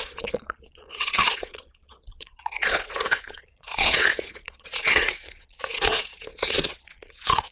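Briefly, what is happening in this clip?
Close-miked chewing of raw shrimp with fish roe, one mouthful bite after bite.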